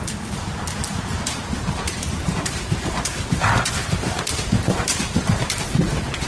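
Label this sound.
horse hooves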